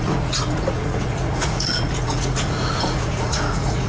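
Scattered light clicks and taps of eating at a table, chopsticks against bowls and plastic containers, the sharpest about one and a half seconds in, over a steady low hum.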